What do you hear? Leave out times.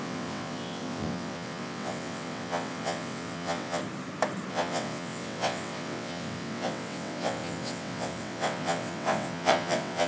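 Writing by hand: many irregular, faint, sharp taps and clicks of the writing tool, over a steady low room hum.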